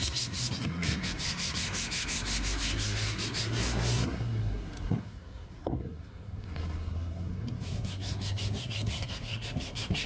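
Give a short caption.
Wood being sanded by hand with sandpaper, rapid back-and-forth scraping strokes.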